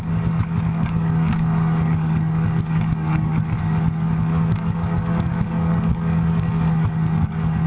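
Sea-Doo personal watercraft engine holding a steady drone at cruising speed, about 30–35 mph, with water rush and frequent small knocks as the hull rides over light chop.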